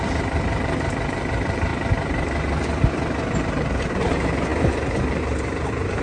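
Tractor engine idling steadily, with a single sharp knock about three seconds in.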